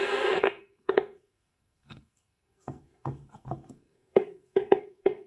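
Geiger counter clicking through the ratemeter's loudspeaker from an SBT11A Geiger-Müller tube probe. A dense, rapid crackle of counts cuts off abruptly under a second in. It is followed by about ten sparse, irregular single clicks.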